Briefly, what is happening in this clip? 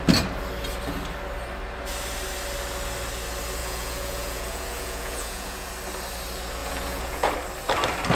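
Scania R580 V8 timber truck's engine running steadily while it powers the truck-mounted log crane.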